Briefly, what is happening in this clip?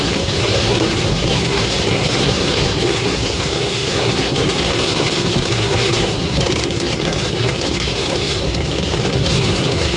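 Heavy rain hitting the roof and windshield of a moving car, heard from inside the cabin as a steady, dense hiss, with the car's engine and tyres on the wet road underneath.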